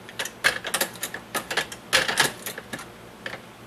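Shotshell reloading press worked by hand to star-crimp a 20-gauge shell: a run of irregular metallic clicks and clacks, bunched most thickly in the middle.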